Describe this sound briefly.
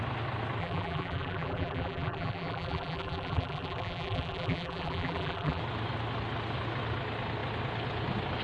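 Truck engine idling steadily.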